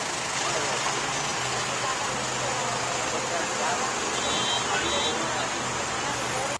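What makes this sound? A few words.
street traffic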